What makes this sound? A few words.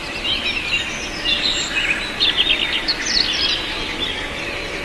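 scissors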